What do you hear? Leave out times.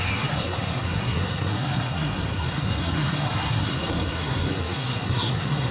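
Lake-cleaning weed harvester boat's engine running with a steady low drone, with small birds chirping over it.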